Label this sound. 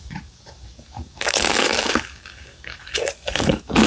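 pastry eating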